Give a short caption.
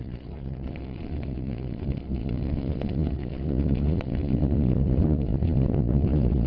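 A full-suspension mountain bike ridden at speed, heard from a GoPro mounted on it: tyres rumbling and the bike rattling over the path, with wind on the microphone.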